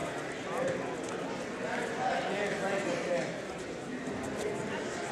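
Indistinct chatter of spectators in a gymnasium, with short knocks and scuffs of wrestling shoes on the mat.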